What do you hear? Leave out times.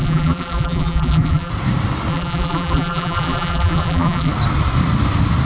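Steady engine and road noise of a moving vehicle, heard from on board, with a constant low rumble and no sudden changes.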